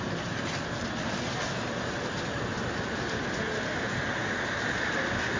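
Propane-fired rotating-drum chile roasters running: a steady roar from the burners and turning drums with faint scattered clicks. It grows a little louder near the end.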